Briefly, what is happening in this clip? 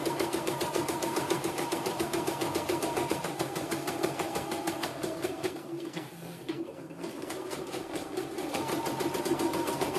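CNY E960 computerised embroidery machine stitching out a design in its hoop, its needle mechanism running in a fast, even rhythm with a steady hum.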